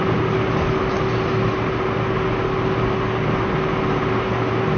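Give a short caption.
Steady hum of a running electric motor, such as a room fan, with one steady mid-pitched tone through it and an even level throughout.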